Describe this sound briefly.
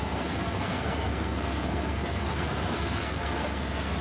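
Freight train wagons rolling past: a steady rumble of steel wheels on rail with a rhythmic clatter.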